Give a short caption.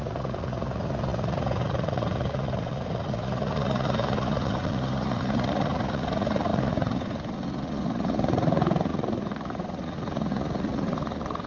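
Bell 412EP twin-engine helicopter landing.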